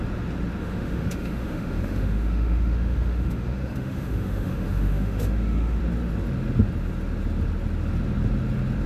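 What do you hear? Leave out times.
Car driving on a wet road in the rain: a steady low rumble of engine and tyres.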